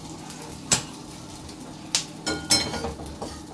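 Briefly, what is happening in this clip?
Metal spatula knocking and scraping against a steel kadai while a lump of asafoetida fries in a little oil.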